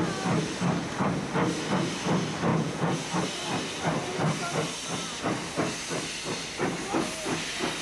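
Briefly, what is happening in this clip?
Steam locomotive working slowly past, its exhaust giving a steady run of even chuffs over a continuous hiss of steam.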